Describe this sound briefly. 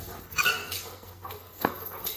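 A dog whimpering and giving short yips, with irregular sharp clicks and taps as it moves about on a hard floor.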